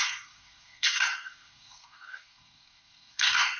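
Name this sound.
keyboard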